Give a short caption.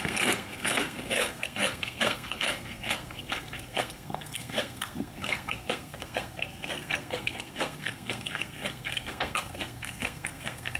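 A person chewing and biting food close to the microphone: a steady run of small wet mouth clicks and crunches.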